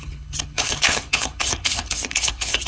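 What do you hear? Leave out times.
Tarot cards being shuffled and handled to draw a clarifier card: a rapid, irregular run of soft flicks and clicks.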